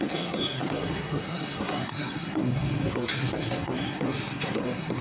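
Butcher's cleaver chopping mutton: repeated sharp chops at an uneven pace, a few a second.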